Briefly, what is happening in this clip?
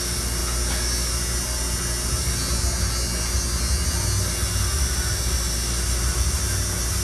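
A steady low hum with a faint hiss: room tone, with no distinct events.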